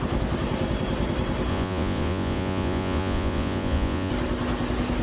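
Air compressor running steadily with a fast, even pulse and a constant hum. It is feeding compressed air to the oil burner of a steam locomotive being fired up from cold, before it has any steam of its own.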